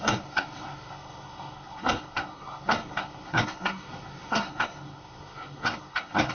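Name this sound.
guinea pig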